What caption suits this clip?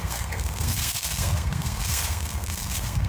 Soundscapes > Nature
Walking on Leaves
Me walking on a bunch of crunchy leaves in a park in Brazil. It was a Friday morning, so it was very quiet. I was recordind a short film with some friends (you can hear them clapping and cheering towards the end #0:16 is when they start) and needed to get some stepping sounds. I recorded this on the voice memos app on my phone.
Field-Recording, Steps, People, Birds, Walking, Grass